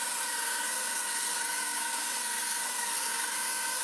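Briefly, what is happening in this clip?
Thread-rolling machine running continuously: a steady, loud mechanical noise with a high hiss and an even whine held at a couple of pitches.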